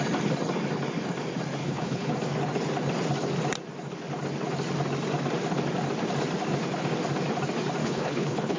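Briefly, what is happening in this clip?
Vertical-boiler steam donkey engine running steadily as it winches in its cable.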